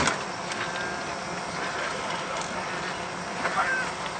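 Boat engine idling at low speed while the boat is turned slowly, heard as a steady hissing drone. A sharp knock comes about a quarter second in, and a few lighter knocks near the end.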